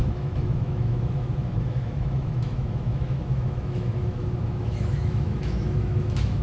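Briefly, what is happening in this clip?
A steady low rumble with a faint steady hum over it, and a couple of faint clicks.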